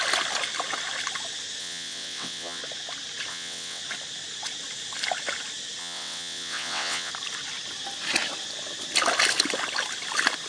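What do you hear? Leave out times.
Hands splashing and sloshing in shallow muddy water while groping through the mud for fish by hand.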